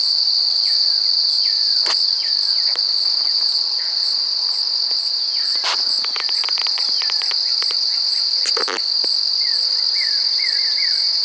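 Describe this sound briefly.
Outdoor insect chorus, crickets chirping in a steady high-pitched trill. Runs of short rising chirps come in now and then, and there are a few crackly clicks and two sharp clicks.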